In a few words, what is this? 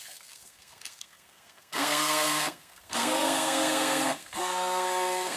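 RC boat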